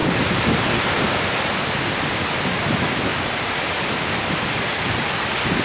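Surf breaking and washing up a sandy beach, a steady rushing hiss of waves.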